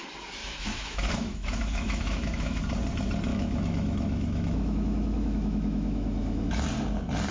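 Car engine running, swelling about half a second in to a steady rumbling idle, with two short revs near the end.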